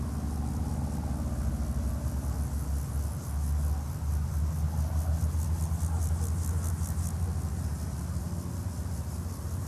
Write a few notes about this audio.
a small plane flying over the meadow. cricket chirping everywhere. some sounds of the city reach this place, inevitable traffic noise from a nearby street. dogs baying.